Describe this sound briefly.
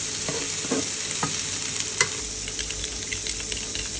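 Bacon, mushrooms, spinach and corn sizzling in a hot non-stick frying pan, stirred and scraped with a fork.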